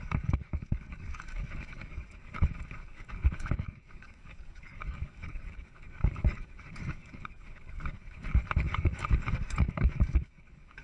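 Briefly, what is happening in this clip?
Mountain bike rolling over a rough dirt trail: a steady rumble of tyres and frame with frequent sharp knocks and rattles from bumps.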